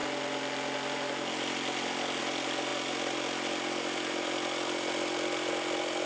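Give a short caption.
Mafell P1CC 900-watt jigsaw running steadily under load, its blade cutting through 54 mm thick chestnut.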